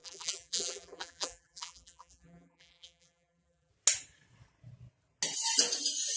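Wire spider strainer clinking and scraping against a steel pot as parboiled potato cubes are scooped from the water and tipped into a glass bowl. There is a sharp knock about three and a half seconds in and a second of rattling and splashing near the end.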